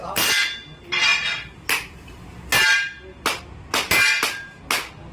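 Hammer blows on steel: about ten sharp, ringing metal strikes at an uneven pace, some close together.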